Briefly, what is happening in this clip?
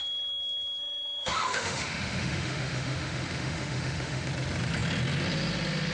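Yanmar D36 diesel outboard.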